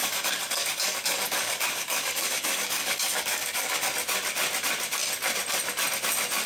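Peeled bottle gourd (lauki) being grated on a stainless-steel hand grater: a fast, even run of rasping strokes as the gourd is pushed back and forth over the blades.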